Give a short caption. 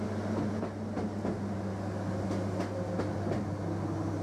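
Passenger train running along the line, heard from inside the carriage. There is a steady low hum with shifting motor tones, and clicks and rattles from the wheels on the track.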